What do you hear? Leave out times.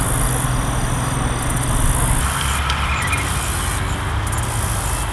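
Steady low rumble of distant road traffic.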